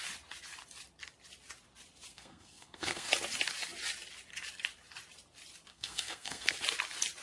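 Sheets of paper being torn and crumpled into balls by hand, in three bursts of crackling rustle.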